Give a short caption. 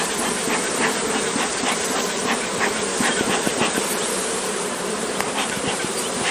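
Carniolan honeybees buzzing steadily around an open hive.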